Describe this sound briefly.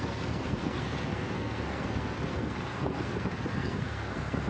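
Motor vehicle engine running steadily at low road speed.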